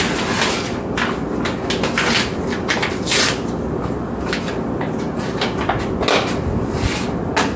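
Chili-seasoning packet crinkling and tearing as it is opened by hand and shaken out over the pot, a string of short scratchy rustles.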